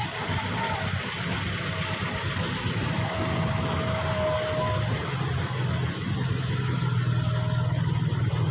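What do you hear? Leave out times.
A motor vehicle engine running.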